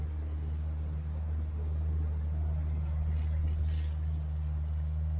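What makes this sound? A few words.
car engine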